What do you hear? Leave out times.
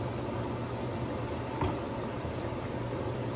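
A pan of goat stew simmering with a steady bubbling hiss over a low steady hum. A few sharp knocks come as diced potato is added from a cutting board.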